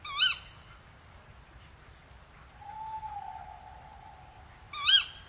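Owl calls: two short, sharp shrieks about five seconds apart, with a longer, lower hoot between them that falls slightly in pitch.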